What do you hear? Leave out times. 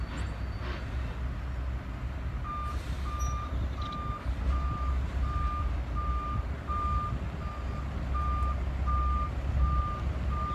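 Car-carrier truck reversing, its engine running low and steady.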